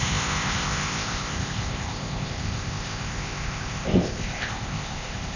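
Semolina and gram-flour batter sizzling on a hot oiled frying pan: a steady, even hiss.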